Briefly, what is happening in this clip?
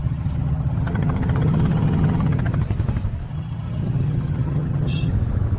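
Royal Enfield Bullet's single-cylinder engine running at low speed on a rough gravel mountain road.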